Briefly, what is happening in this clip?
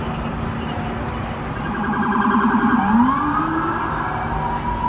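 Emergency vehicle sirens over city street traffic.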